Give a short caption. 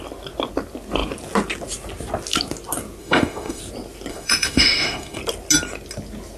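Close-up chewing of a mouthful of food.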